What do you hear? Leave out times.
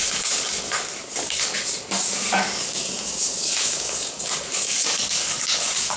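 Origami paper being folded and creased by hand: irregular crisp rustles and crackles, with a few sharper snaps.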